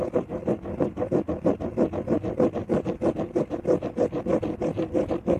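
Pink plastic Spirograph gear rolled around inside a blue toothed plastic ring under pen pressure, its teeth clicking against the ring's teeth in a rapid, even rattle.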